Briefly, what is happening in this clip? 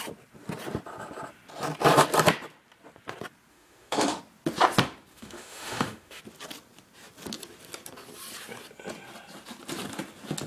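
Cardboard shipping box being cut and torn open with a knife: irregular bursts of slicing and tearing with sharp knocks as the box is handled.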